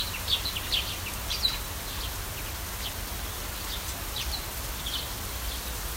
Foley, Street, Village, Birds, Distance Dog
Bird, Birds, Distant, Dog, Nature, Village